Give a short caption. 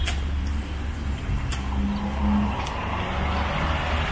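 Cars running slowly at close range on a wet street: a steady low engine rumble.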